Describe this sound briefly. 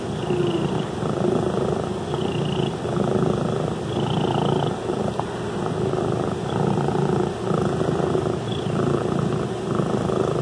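Domestic cat purring close up, a faint steady purr that swells and fades in a regular rhythm.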